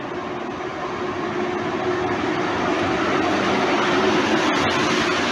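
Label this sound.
passenger train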